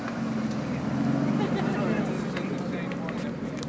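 Aston Martin Vanquish S's V12 engine running at low revs as the car pulls slowly away, its note swelling about a second in and easing off near the end.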